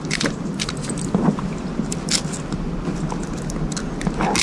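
Small scattered clicks and rustles of hands working treble hooks out of a caught dentex that has swallowed the lure, with a brief louder rustle near the end.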